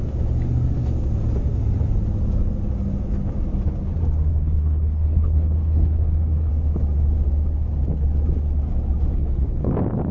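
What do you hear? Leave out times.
Swapped-in Corvette LS3 6.2-litre V8 in a Land Rover Defender, heard from inside the cab.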